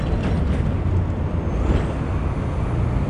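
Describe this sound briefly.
Street traffic noise: the steady rumble of passing cars, trucks and buses.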